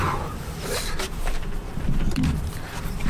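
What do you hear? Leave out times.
Fine-grit sandpaper rubbed by hand over the weathered wooden top of a cable spool, close around steel bolt washers.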